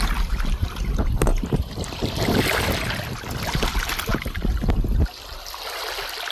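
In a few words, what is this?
wind noise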